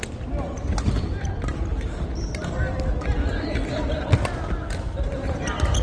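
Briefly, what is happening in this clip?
Badminton play in a large gymnasium: repeated sharp racket hits on the shuttlecock and footfalls on the wooden court.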